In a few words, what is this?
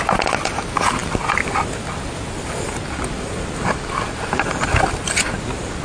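handling noise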